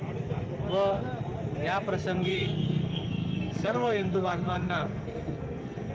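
A man speaking Marathi in short phrases with pauses between them, over a steady low background hum.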